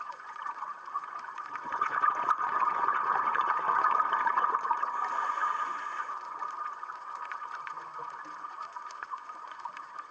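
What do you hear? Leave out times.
A scuba diver's breathing heard underwater.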